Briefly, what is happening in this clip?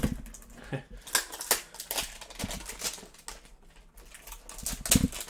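Hands opening and handling a cardboard trading-card hanger box.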